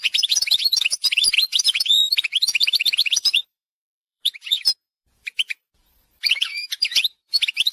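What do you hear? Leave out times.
European goldfinch singing.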